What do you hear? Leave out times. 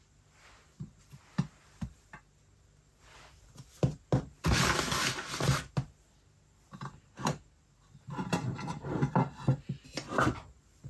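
Kitchen handling noises.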